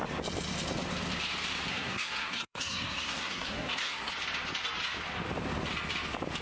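Trawler deck noise: the boat's engine and deck machinery humming steadily under a wash of wind and sea noise. The sound cuts out for an instant about two and a half seconds in.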